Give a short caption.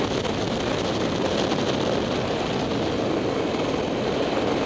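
Motorcycle engine running at a steady pace while riding a dirt track, heard from on the bike.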